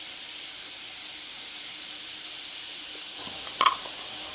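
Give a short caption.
Water dripping and splashing as a small plastic stacking cup is lifted out of water in a larger plastic cup.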